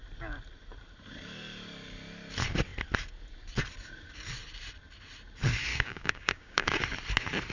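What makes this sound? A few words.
motorcycle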